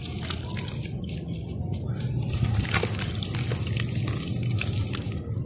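Hands squeezing a dirt-and-sand ball apart underwater in a plastic basin: water sloshing and splashing, with many small drips and splashes.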